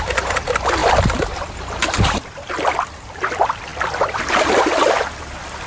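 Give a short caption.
Shallow river water running and rippling over rocks at the shoreline, with small clicky splashes.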